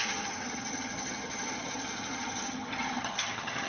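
Electric drum-type drain-cleaning machine running steadily, its motor turning the steel cable in a floor drain to clear a clogged kitchen line.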